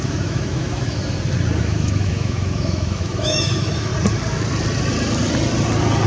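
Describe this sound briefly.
Steady low engine hum, like a motor vehicle running.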